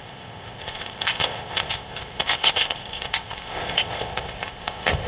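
A run of about a dozen short, sharp, irregular plastic clicks and ticks between about one and three and a half seconds in: a microSD card and its clear plastic holder being handled.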